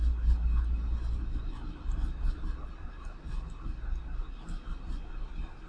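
Steady low background rumble with scattered faint clicks.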